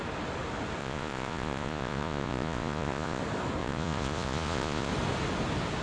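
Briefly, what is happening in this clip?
Sea surf washing onto a beach.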